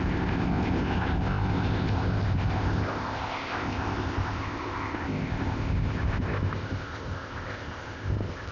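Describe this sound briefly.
Motor traffic on a busy main road passing close by, heard over wind noise on the microphone of a moving bicycle.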